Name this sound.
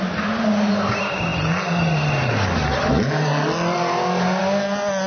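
car engine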